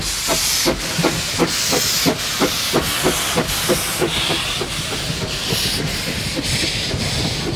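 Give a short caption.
Narrow-gauge NA class steam tank locomotive rolling slowly past, with a steady hiss of venting steam and a regular clicking as the train moves.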